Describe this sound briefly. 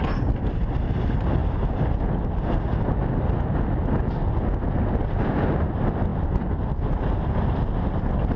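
Steady wind noise on the microphone mixed with an alpine coaster sled's wheels rolling along its metal rails as it runs downhill.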